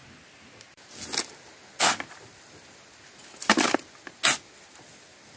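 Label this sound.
scraping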